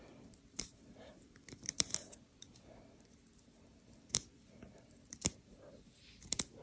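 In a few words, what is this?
tweezers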